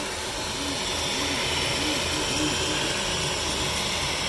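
Kingroon KP3S Pro V2 3D printer running a print: a steady hiss of its cooling fans, with the stepper motors giving short rising-and-falling whines, a little under two a second, as the head and bed move back and forth.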